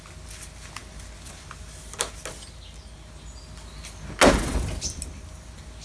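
A thrown axe striking the wooden target: one sharp hit about four seconds in, ringing out briefly.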